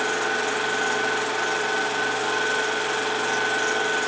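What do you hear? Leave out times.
Movie projector running: a steady mechanical whir with a constant tone, unchanging throughout. This is the sound of silent home-movie film being played back.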